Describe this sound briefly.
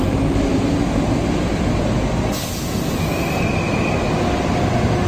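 Steady vehicle and traffic noise with a low, slightly wavering engine drone.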